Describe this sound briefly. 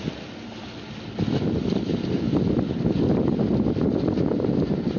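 Wind buffeting the microphone on a sailboat's open deck, in uneven gusts, over the steady wash of the sea.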